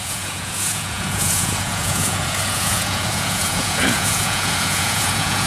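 Rice combine harvester's diesel engine running steadily as it cuts, a continuous droning hum.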